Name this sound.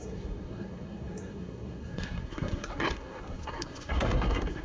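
dog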